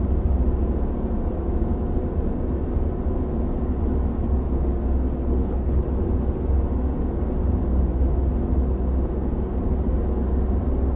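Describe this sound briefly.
Several front-loading washing machines running at once, their drums and motors layered into one loud, steady, low hum with a few steady tones above it.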